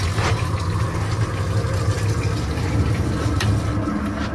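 Raw water running from the pump into a boat's forward live well: a steady rush of filling water with a low hum under it. There is one sharp click about three and a half seconds in.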